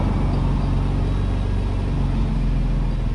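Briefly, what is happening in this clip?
2005 Nissan Murano's 3.5-litre V6 idling, heard from inside the cabin. Its pitch shifts a couple of times as the idle air volume learn runs.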